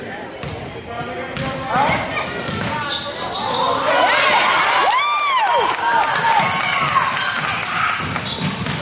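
Basketball dribbled on a gym's hardwood floor, with spectators talking and calling out in the echoing hall. About five seconds in, as players run up court, a high squeal rises and falls, typical of sneakers squeaking on the hardwood.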